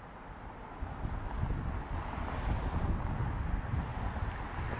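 Wind buffeting the microphone of a GoPro on a moving bicycle: a gusty rumble, a little quieter for about the first second and louder after.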